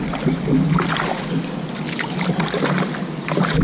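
A hooked bass splashing at the water's surface beside the boat during the fight, in a series of short splashes, with a louder splash and a low thump near the end.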